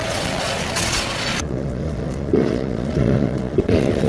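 Handling noise and thumps from carrying a white metal clothing rack and bags through a stairwell: a steady hiss for about the first second and a half, then three sharp thumps in the second half, a little over half a second apart.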